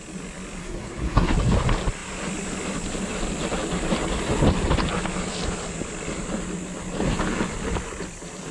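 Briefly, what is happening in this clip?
Mountain bike being ridden fast down a dirt forest singletrack.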